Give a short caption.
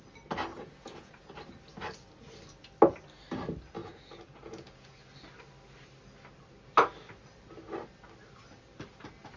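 Kitchen handling sounds: a ceramic bowl and utensils knocking and scraping on a wooden cutting board as shredded greens are gathered into the bowl, with a few sharper knocks among softer clatters.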